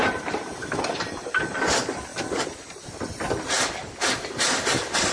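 Aveling & Porter steam road roller's engine working in steam: a hiss of steam at the start, then sharp exhaust beats that quicken to about three a second near the end.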